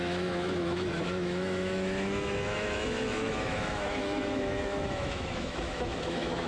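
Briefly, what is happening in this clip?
Yamaha Phazer snowmobile's two-stroke twin engine running under way, its pitch rising and falling with the throttle.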